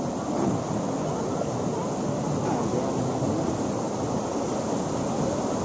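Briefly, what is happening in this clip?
Waterfall rapids: river water rushing and crashing over rocks in a steady, loud, unbroken rush.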